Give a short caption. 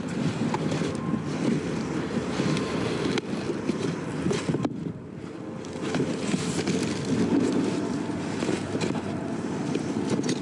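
Rummaging through a dumpster: trash rustling, crackling and scraping, over a steady low hum from a running vehicle.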